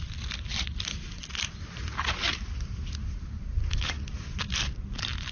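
Irregular short crackles and crunches of hands handling a slotted plastic hive varroa tray and a lump of beeswax, over a steady low rumble.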